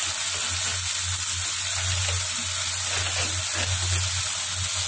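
Onions, tomato and dried red chillies sizzling steadily in hot sesame oil in a non-stick pan, with sambar powder just added.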